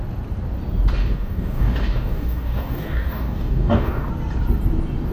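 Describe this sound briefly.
City street traffic rumble.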